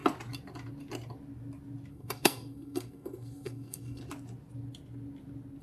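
Scattered sharp clicks and taps of plastic cable connectors and ribbon cables being handled and pressed into place inside an open ventilator's metal chassis, the loudest about two and a half seconds in. A steady low hum runs underneath.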